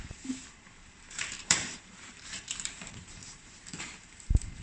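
Plastic wrapping rustling and crinkling as bagged model-aircraft parts are handled in a cardboard shipping box, with a dull thump just after the start and a louder one near the end.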